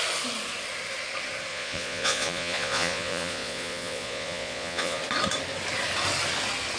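Mutton frying in oil in a pressure cooker with a steady sizzle, while a spoon stirs it, scraping and knocking against the pot a few times.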